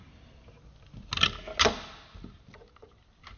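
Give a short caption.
Hands handling a plastic motorcycle turn signal and its small metal bracket on a rubber workbench mat: a few sharp clicks and knocks.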